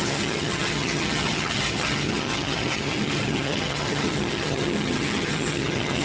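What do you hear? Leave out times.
Long passenger train of coaches passing close by at a steady speed: a continuous rumble with the clatter of wheels running over the rails.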